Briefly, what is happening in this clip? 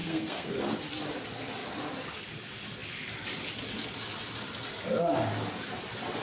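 Handheld shower sprayer running water over a dog in a bathtub, a steady hiss of spray.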